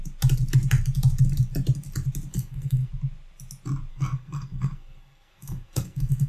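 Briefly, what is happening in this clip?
Typing on a computer keyboard: a rapid, uneven run of keystroke clicks.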